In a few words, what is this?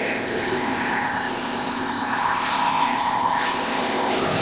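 tractor engine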